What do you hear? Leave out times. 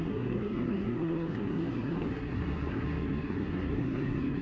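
Loud motorcycle engine and exhaust running at a steady, even note while the bike is ridden.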